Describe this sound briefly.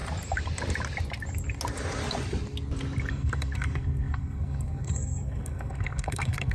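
Motor oil glugging as it is poured from a plastic jug through a funnel into an engine's oil filler.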